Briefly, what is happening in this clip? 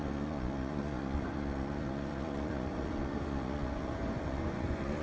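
Motorcycle engine running steadily while riding along, with a low road and wind rumble underneath; its pitch shifts slightly a couple of times.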